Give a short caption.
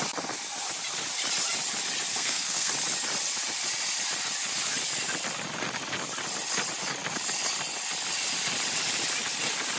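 Wood lathe running while a hand-held gouge cuts into a spinning grapefruit-wood vase, a steady rough hiss of shavings coming off the wood.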